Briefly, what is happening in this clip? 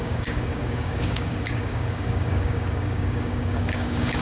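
Hand pruners snipping azalea stems: four short, sharp clicks.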